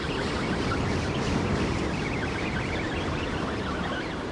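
Ocean surf breaking and washing over jetty rocks close by: a steady rush of churning water.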